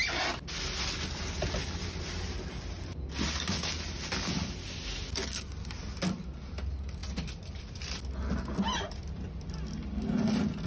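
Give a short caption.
Unpacking noises of a dish sterilizer: plastic wrapping rustling, foam packing pieces scraping, and irregular clicks, knocks and rattles as its clear plastic cover and stainless wire dish rack are handled.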